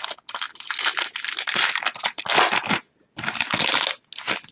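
A foil football trading-card pack being torn open and its wrapper crinkled by hand: a run of sharp crackling and tearing, loudest about halfway through, with a short pause a little after three seconds in.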